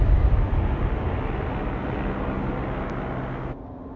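A loud, low rumble with a wash of noise over it, like distant traffic or an aircraft over a city, fading slowly. It cuts off abruptly near the end, leaving a quieter steady low hum.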